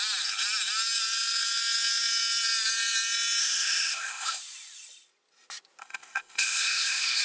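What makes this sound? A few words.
power tool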